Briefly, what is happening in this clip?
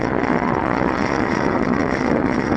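Steady rumble and wind noise of a bicycle riding along a paved path, picked up by a camera mounted on the bike, with car traffic running alongside.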